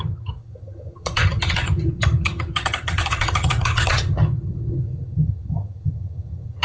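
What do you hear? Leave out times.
Typing on a computer keyboard: two quick runs of keystrokes.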